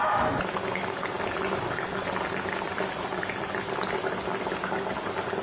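Breadcrumb-coated cutlets deep-frying in hot coconut oil: a steady sizzle full of rapid, irregular crackling pops.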